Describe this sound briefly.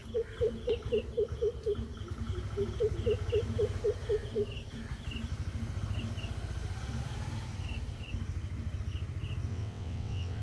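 Insects chirping steadily.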